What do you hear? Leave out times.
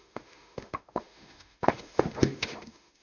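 Books being handled in a cardboard box: picked up, slid against each other and set back, giving irregular knocks, scrapes and paper rustles.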